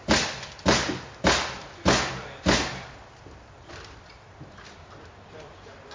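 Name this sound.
hammer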